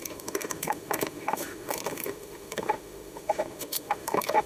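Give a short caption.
Plastic LEGO bricks clicking and rattling as they are pressed onto a build and handled among loose pieces on a tabletop: irregular snaps and clatters, with a few louder bursts of rattling.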